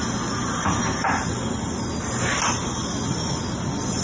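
Steady hiss with three short, sharp clicks: one about a second in, one just after it and one a little past halfway.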